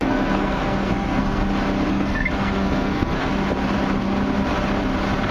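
Motorboat engine running at a steady speed under way, with wind and water noise; it starts abruptly just after the beginning.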